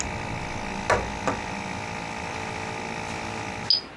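Small plastic clicks and handling noise as the end caps are pressed back onto a zero carbon filter cartridge, with one sharper click about a second in and a softer one just after, over a faint steady hum.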